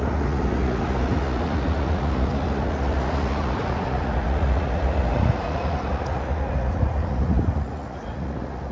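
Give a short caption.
Buses driving past on a multilane road.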